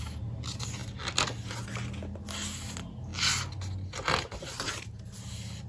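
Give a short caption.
Paper pages of a hardbound photo book being turned and rubbed flat by hand: several short papery swishes and rubs.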